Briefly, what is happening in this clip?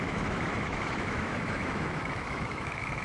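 Honda ADV150 scooter's single-cylinder engine running on the move, with wind and road rumble.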